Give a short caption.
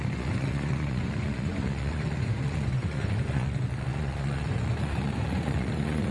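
Street traffic passing steadily: motorcycles, including touring bikes, mixed with pickups and vans, their engines running with a deep, continuous rumble.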